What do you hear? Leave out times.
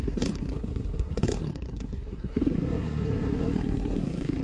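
2005 Suzuki RM-Z 450's single-cylinder four-stroke engine under way, revving up and dropping back repeatedly as the rider accelerates and shifts through the gears.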